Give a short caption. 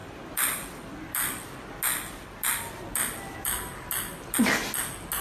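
A celluloid ping-pong ball bouncing on a tiled floor: about a dozen sharp, high clicks that come quicker and quicker as the ball settles.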